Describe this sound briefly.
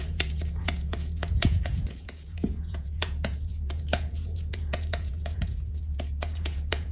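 Hands squeezing and packing damp, water-crumbled chalk into balls: dense crisp crackling and crunching.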